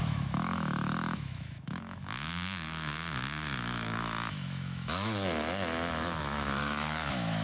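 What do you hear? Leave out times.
Yamaha YZ motocross bikes on the track, engines revving and climbing in pitch, dropping and climbing again as the riders throttle and shift, with several abrupt changes from one pass to the next.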